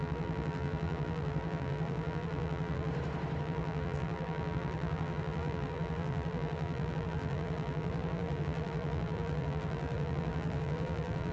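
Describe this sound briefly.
Engine of a Mercedes-Benz O530G Citaro articulated bus running steadily, heard from inside the bus: an even hum with no rise or fall in pitch.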